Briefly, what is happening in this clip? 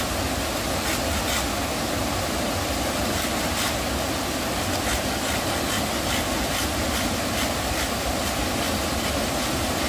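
Handsaw sawing through green bamboo.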